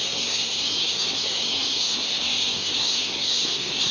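Steady high-pitched insect chorus droning on a wooded hillside, with a few faint ticks underneath.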